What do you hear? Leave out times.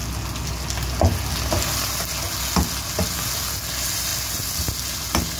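Tomato purée sizzling and spitting as it hits hot oil and fried onions in a pan, stirred with a slotted metal spoon that clicks and scrapes against the pan.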